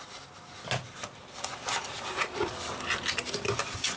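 Narrow cardboard box being handled and opened: a knock about a second in, then crackling and rustling of the cardboard flaps and the brown-paper wrapping inside.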